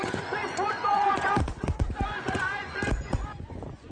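Firecrackers going off in a rapid, irregular string of sharp bangs over excited crowd shouting, typical of a celebration of a won match; the bangs come thickest in the second half and stop about three and a half seconds in.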